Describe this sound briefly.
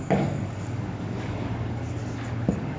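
Marker pen writing on a whiteboard: scratchy strokes with a few short taps as the tip meets the board, over a steady low hum.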